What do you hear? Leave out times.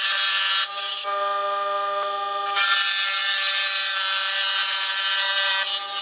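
Wet tile saw running with a steady whine.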